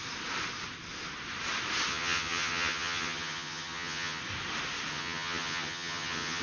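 Soft rustling over a steady hiss, strongest about one and a half to two and a half seconds in.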